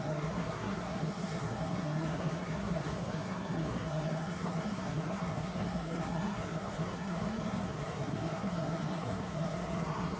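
Indoor spin bike's flywheel whirring steadily as it is pedalled at a constant pace, a continuous hum with one steady tone.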